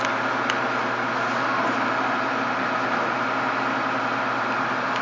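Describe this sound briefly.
A steady engine drone, with a low hum and a broad rushing noise over it that holds even throughout, and a few faint clicks.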